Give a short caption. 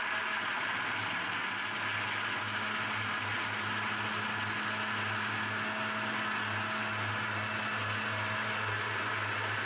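Electric blender running steadily at full speed, grinding chopped papaya, water, milk and ice cubes into a smooth juice, with a constant low motor hum under the whirr.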